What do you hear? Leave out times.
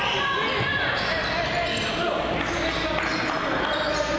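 Live basketball game sound in a gym: a basketball dribbling on the hardwood floor amid indistinct calls and chatter from players, coaches and spectators, echoing in the large hall.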